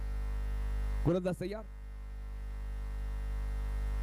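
Loud, steady electrical mains hum with a stack of buzzing overtones, and a short burst of a person's voice about one and a half seconds in.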